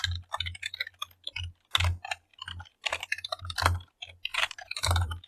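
Typing on a computer keyboard: a quick, irregular run of keystrokes, some struck harder than others.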